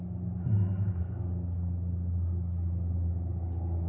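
A steady low hum or rumble from a machine, with a short faint sound about a second in.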